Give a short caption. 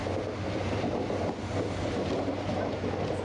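First Great Western HST passing at low speed.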